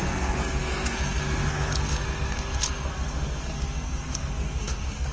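A car driving, heard from inside: a steady low rumble of engine and road noise with an even engine hum, and a couple of brief clicks.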